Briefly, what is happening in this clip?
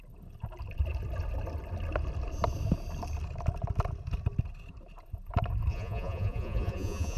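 Scuba diver breathing through a regulator underwater.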